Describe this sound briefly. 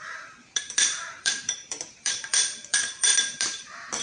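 Metal spoon clinking and scraping against a small glass bowl while grated cheddar cheese is scraped into a pot of mashed potatoes.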